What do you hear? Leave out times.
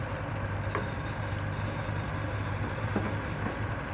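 A wooden spoon stirring shredded chicken filling in a pan.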